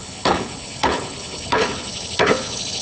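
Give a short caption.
Red plastic mallet striking the steering knuckle of a Dana 60 front axle to shock loose a stuck kingpin cover.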